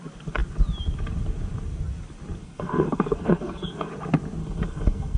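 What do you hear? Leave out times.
Kayak paddle strokes: the double-bladed paddle dipping and splashing, with short knocks, over a low rumble of wind on the microphone. Three short, high, falling chirps from a bird.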